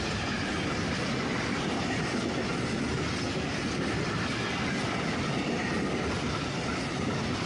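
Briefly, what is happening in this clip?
A container freight train hauled by an electric locomotive passing on the track: a steady rumble and clatter of wheels on rails.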